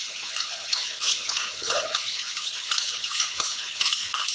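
Ginger-garlic paste being spooned from a bowl into a pan of chicken frying in oil: a steady sizzling hiss, with irregular sharp clicks and scrapes of the spoon against the bowl and the pan.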